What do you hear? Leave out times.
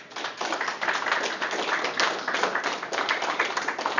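Audience applauding.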